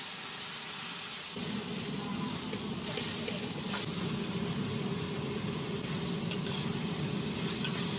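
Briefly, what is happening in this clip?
Stir-frying in a hot wok.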